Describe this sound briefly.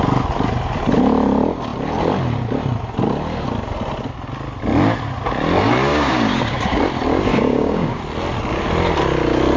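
Several enduro dirt bike engines revving hard in repeated bursts, pitch rising and falling, as they climb over logs under load, with some clattering knocks.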